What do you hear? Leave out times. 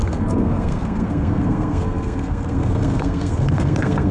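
Dogs chewing whole raw fish: irregular crunching clicks of teeth on flesh and bone.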